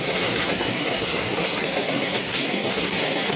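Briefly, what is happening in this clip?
Freight train passing close by.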